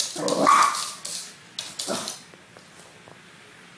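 A Maltipoo barks once sharply about half a second in, then gives a softer second bark about two seconds in. Scratchy scuffling noises come with the barks.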